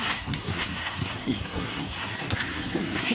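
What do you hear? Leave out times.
Wind buffeting the microphone, an uneven low rumble, with faint voices in the background.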